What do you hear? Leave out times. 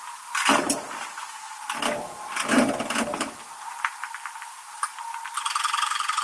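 Scattered metal clinks and knocks of hand work on a forklift's lift chain and fork carriage, a dozen or so separate strokes.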